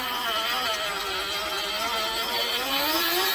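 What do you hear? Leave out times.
Traxxas TRX-4 RC crawler's electric motor and geared drivetrain whining as it crawls over rock.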